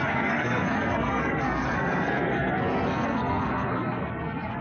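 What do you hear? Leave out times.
A car driving slowly.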